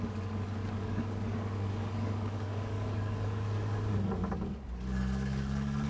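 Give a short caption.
Four-wheel-drive vehicle's engine running while driving over a rocky dirt road.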